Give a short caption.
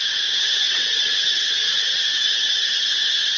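Steady, unbroken drone of a forest insect chorus: a high-pitched band with a fainter, lower one beneath it, holding at an even level.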